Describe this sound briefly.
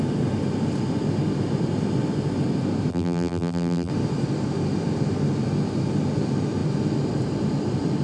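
Turboprop airliner's engine and propeller drone heard from inside the cabin in flight.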